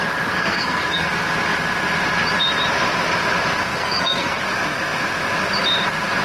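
Tracked Snow-cat running steadily through deep snow, heard from inside the cab: an even engine and track drone with a thin, steady whine on top.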